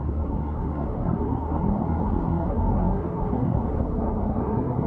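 Motorcycle engine running steadily while climbing. The rider notices it pulling weakly at high altitude.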